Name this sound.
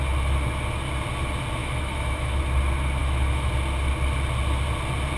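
airplane engine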